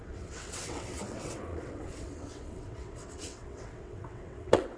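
Handling noise from the Batmobile collectible model: faint scraping and rustling, then one sharp click near the end.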